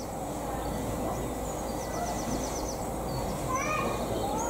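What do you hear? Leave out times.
Bird chirps over steady background noise.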